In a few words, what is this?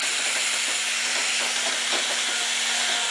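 angle grinder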